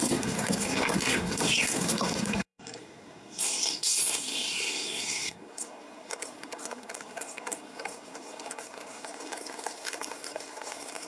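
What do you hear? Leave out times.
Hands pressing and squeezing slime packed with small foam beads, giving a dense run of sharp crunches and crackles.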